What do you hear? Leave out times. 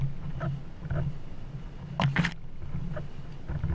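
Canoe carried upside down overhead on a rocky portage trail: footfalls and bumps of the hull come through as an uneven low thumping.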